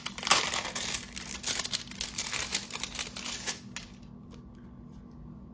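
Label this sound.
plastic sleeve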